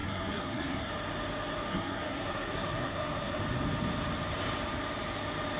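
Auger powder filler running: a steady motor hum with a constant high whine.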